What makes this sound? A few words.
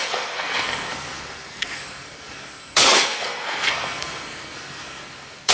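pistol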